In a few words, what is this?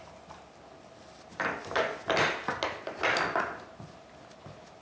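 puzzle toy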